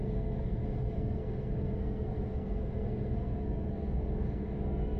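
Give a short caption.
Interior of a standing Keikyu 1500-series electric train car.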